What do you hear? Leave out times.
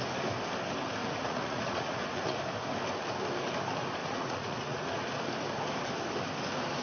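Model trains rolling past on a layout: the steady whirr of the small electric locomotive motors with the fast clicking of metal wheels over the track joints.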